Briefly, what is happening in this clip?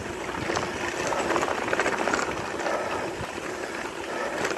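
Bicycle tyres rolling over a sandy gravel road: a steady crunching hiss that swells and fades irregularly, with scattered small clicks.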